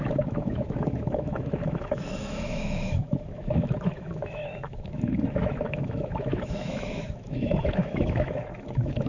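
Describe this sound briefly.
Underwater ambience heard through a diving camera.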